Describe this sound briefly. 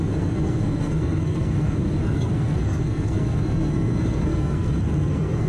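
Boeing 777-200ER's Rolls-Royce Trent engines running at low thrust, heard from inside the cabin as a steady, loud rumble while the jet rolls on the ground.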